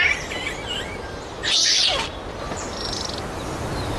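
Infant snub-nosed monkey calling in protest at being refused milk by its mother. A short high call comes at the start, and a louder, harsh squeal about two seconds in.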